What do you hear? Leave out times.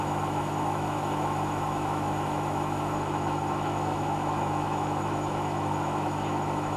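Hoover Dynamic Next front-loading washing machine running with a steady, unbroken hum and hiss.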